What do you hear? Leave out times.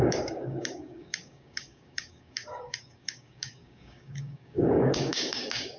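Blue plastic toy scissors from a children's doctor play set being opened and snapped shut, giving sharp plastic clicks.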